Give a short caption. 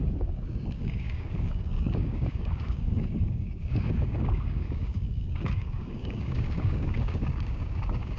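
YT Capra enduro mountain bike descending a dirt and gravel trail: knobby tyres rolling over loose stones, the bike rattling over bumps, and wind buffeting the microphone.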